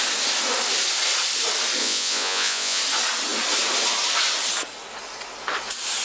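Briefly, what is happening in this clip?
Compressed-air gravity-feed spray gun hissing steadily as it sprays a coat of paint onto car body panels.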